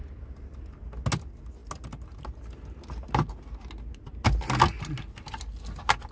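Irregular plastic clicks and snaps of wiring-harness connectors being unlatched and pulled out of a Mercedes-Benz ML rear SAM control module, with a cluster of clicks about four seconds in.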